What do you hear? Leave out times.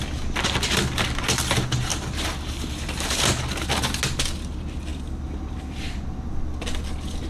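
Handling noise from small tools and a bow on a worktable.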